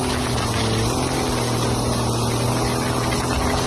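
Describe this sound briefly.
Jet ski engine running steadily under way, a loud constant drone over rushing water and wind noise on the microphone.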